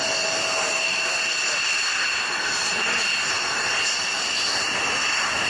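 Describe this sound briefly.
General Dynamics F-16 Fighting Falcon's jet engine at taxi power: a steady, loud roar with a high-pitched whine that holds its pitch.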